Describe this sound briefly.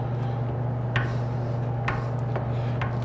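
Sharp metallic clicks from locking pliers and a spot-welded steel test strip held in a bench vise, as the strip is worked back and forth to break the weld.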